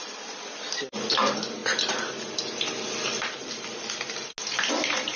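Hot oil sizzling and crackling in a frying pan as batter-dipped chicken fillet chops are laid into it, with a louder flare of sizzling about a second in.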